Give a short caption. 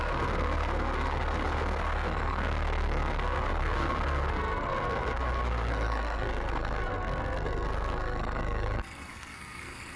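Go-kart engines running, with a wavering engine whine over steady noise.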